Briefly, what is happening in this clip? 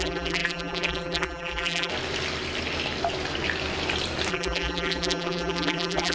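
Potato sticks deep-frying in hot oil: a steady, dense sizzle of oil bubbling hard around them, over a low steady hum.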